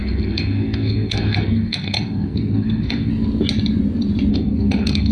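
Irregular small metallic clicks and ticks from hands handling the parts of an old Singer sewing machine as a screw near the handwheel is worked loose, over a faint steady low hum.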